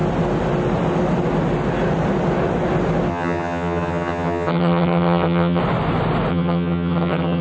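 Steady low drone of a car ferry's engines and machinery under a constant rush of wind on an open deck.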